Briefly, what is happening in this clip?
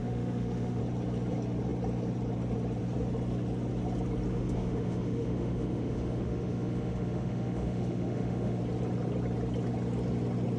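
Aquarium pump or filter running: a steady electric hum with water pouring and churning through the tank's circulation.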